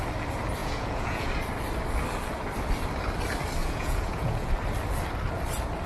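Steady low rumble of city traffic on wet streets, with a few light ticks in the second half.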